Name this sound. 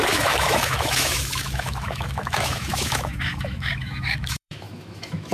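water splashing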